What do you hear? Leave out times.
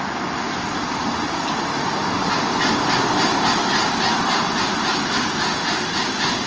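LMS Princess Coronation Pacific 6233 Duchess of Sutherland pulling slowly away with its cylinder drain cocks open: a steady hiss of steam.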